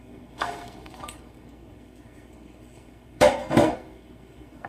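Washed pinto beans tipped into a ceramic slow cooker crock: a soft thud about half a second in, then two sharp knocks of dishware against the crock in quick succession a little after three seconds.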